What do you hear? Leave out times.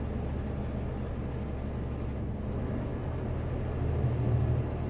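Kenworth W900L semi truck's diesel engine droning steadily as heard inside the cab while driving, under tyre and road noise on a wet highway.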